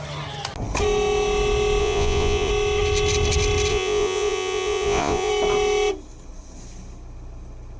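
A car horn held for about five seconds on one steady note, over low engine and road rumble. A sharp knock sounds near the end of the honk.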